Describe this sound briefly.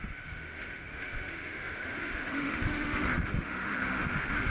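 2009 Kawasaki KX250F motocross bike's single-cylinder four-stroke engine heard from on board while it is ridden around a dirt track, revving up and falling back repeatedly through gear changes and corners.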